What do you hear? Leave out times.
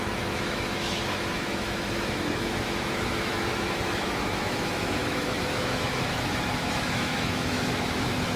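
Steady machinery noise from a running PVC pipe extrusion line: motors, drives and pumps running together, with several held tones over a constant hiss.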